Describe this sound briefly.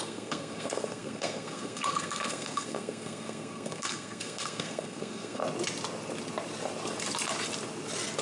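White plastic spoon scraping and tapping on a plastic cutting board as cubes of cheddar cheese are pushed off into a pot of soup: irregular clicks and scrapes with soft drops into the liquid.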